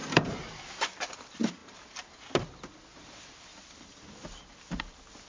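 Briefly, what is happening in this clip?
A Suzuki Jimny's front seat being worked by its side adjustment lever and handled.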